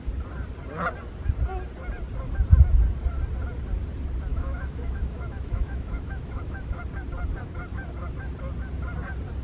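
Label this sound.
goose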